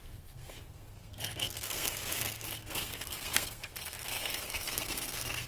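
Clear plastic packaging bag crinkling and rustling as it is handled and pulled open around the chainsaw's parts. It is loudest and most continuous from about one and a half seconds in until shortly before the end.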